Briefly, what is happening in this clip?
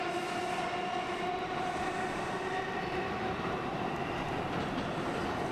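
Bombardier R179 subway train pulling out and running away into a curved tunnel: wheels rumbling on the rails under a steady whine of several even tones, fading slightly as it goes.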